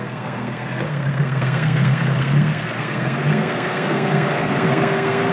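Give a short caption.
A 2006 Yamaha 15 hp twin-cylinder two-stroke outboard (15FMH) running steadily in a test tank.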